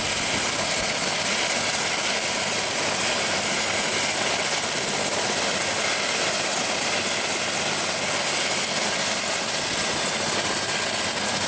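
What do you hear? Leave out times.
Bell 407 helicopter running on the ground with its rotor turning: a steady high turbine whine over an even rush of rotor and engine noise, unchanged throughout.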